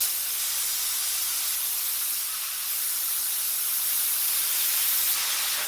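DeVilbiss SRi Pro HVLP spray gun spraying water. The trigger is pulled just under half a second in, giving a steady, loud hiss of air and atomised spray that holds for about six seconds and cuts off sharply when the trigger is released.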